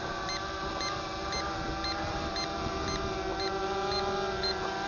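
L109S (Matavish 3) quadcopter's four brushless motors and propellers humming steadily as it descends to land on low-battery return-to-home. A short high beep repeats about twice a second throughout, the low-battery warning.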